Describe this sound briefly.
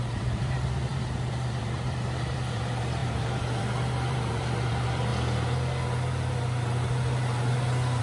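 Heavy earthmoving machine's diesel engine running steadily under work.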